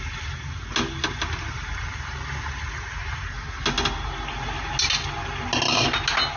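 Raw chicken pieces going into a large stainless steel pot of hot oil and onions: a few knocks and clinks against the pot, single ones about a second in and near the middle, then a louder cluster near the end, over a low steady hum.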